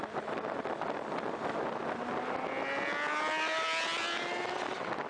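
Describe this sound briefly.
Motorcycle riding at speed, heard from on the bike: heavy wind rush on the microphone over the engine.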